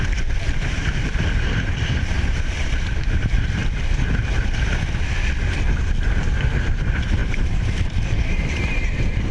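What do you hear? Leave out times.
Wind buffeting the microphone over the steady wash and splash of water along the hull of a ngalawa outrigger sailing canoe under way.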